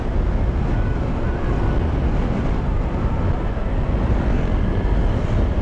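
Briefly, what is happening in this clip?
Steady wind buffeting on the microphone over the running single-cylinder engine of a Honda Airblade 150 scooter cruising at about 80 km/h.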